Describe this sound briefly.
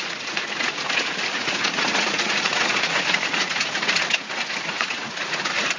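Hailstorm: hailstones pelting down steadily, a dense clatter of countless small impacts.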